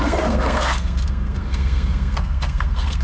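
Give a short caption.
Masonry work on a cinder block wall: scattered scrapes and knocks of a steel trowel working wet mortar and a concrete block being set into it.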